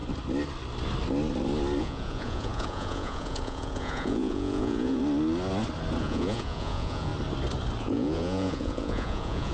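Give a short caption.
Enduro dirt bike engine under way on a trail, repeatedly revving up and easing off as the throttle is worked.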